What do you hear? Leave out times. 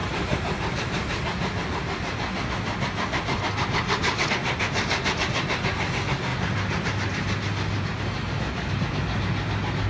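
Peppercorn A1 Pacific steam locomotive 60163 Tornado, a three-cylinder engine, exhausting in fast regular beats as it pulls a train away from a station, fading as it draws off.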